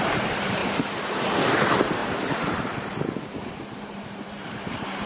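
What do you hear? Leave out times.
Shallow surf washing in and out over sand, swelling and fading in several surges, with wind rushing on the microphone.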